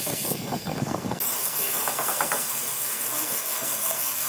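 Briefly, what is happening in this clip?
Woodworking workshop sounds in several short abrupt segments: hissy machine and tool noise with occasional knocks.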